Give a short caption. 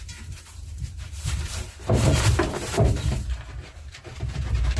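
Puppies shuffling on straw and eating at a metal food pan.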